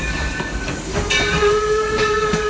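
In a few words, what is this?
steam whistle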